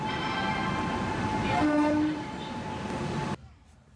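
Indian Railways electric locomotive and its train moving along a station platform: a steady rumble with a horn sounding in the first couple of seconds. The sound cuts off suddenly shortly before the end.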